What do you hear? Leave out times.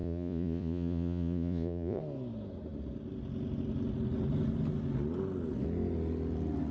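High-performance car engines idling and revving in traffic.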